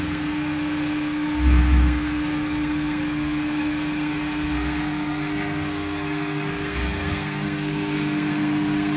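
Steady electrical hum of running aquarium equipment, such as a filter or air pump, holding one constant tone. A brief low thump about one and a half seconds in.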